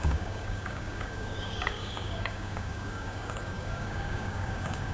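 Steady low electrical hum with a faint high whine from the recording setup, a soft low thump at the very start, and a few faint, scattered clicks of a computer mouse.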